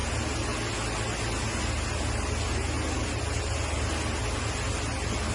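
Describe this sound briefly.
Steady low drone of a river boat's engine under an even wash of wind and water noise.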